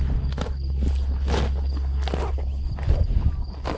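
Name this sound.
cow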